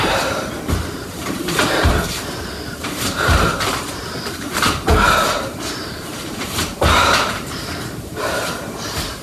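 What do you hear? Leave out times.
A woman breathing hard through a set of lunges and lunge jumps.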